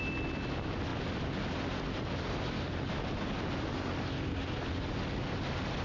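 Benelli Imperiale 400's single-cylinder engine running steadily near full throttle on a top-speed run, mixed with heavy wind noise on the microphone. A short high beep sounds right at the start.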